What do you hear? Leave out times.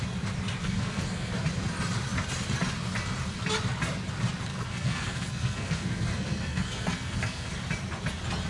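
Freight train of covered hopper cars rolling steadily past, with a constant low rumble and irregular sharp clicks and clanks from wheels and couplers.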